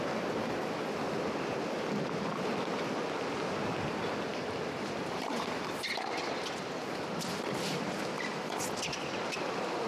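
Tennis ball struck by rackets: a serve and the return about five and a half seconds in, then a few more hits and bounces of a rally. Under them runs a steady hiss of wind and stadium crowd.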